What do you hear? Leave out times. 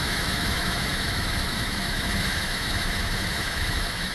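Motorcycle engine running under way on the road, largely buried in wind rushing over the microphone.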